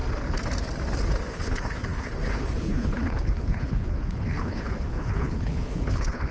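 Wind buffeting an action camera's microphone over mountain bike tyres rolling fast on a hard-packed dirt and gravel trail, with scattered clicks and rattles from the bike. The rush swells and eases in waves.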